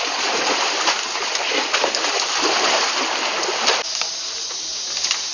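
Sumatran elephants walking through forest undergrowth and shallow water: a dense rustling with sharp cracks of snapping twigs and splashing. About three and a half seconds in it cuts off to a quieter forest background with a faint steady high hum.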